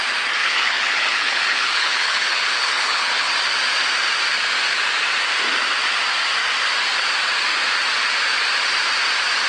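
Steady cabin noise of a Piper PA-28 light aircraft on short final approach: engine, propeller and rushing air heard from inside the cockpit as an even, loud hiss that does not change.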